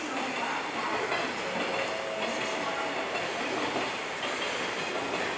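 JR Central 371 series electric train pulling slowly into the platform, with a steady running noise of wheels on the rails. A thin faint tone is heard for about a second, around two seconds in.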